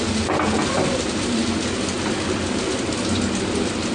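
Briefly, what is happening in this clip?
Beaten egg frying in hot oil in a pan as an omelette sets, a steady sizzle.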